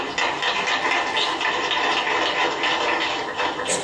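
Audience applauding: many hands clapping at a steady, thick rate.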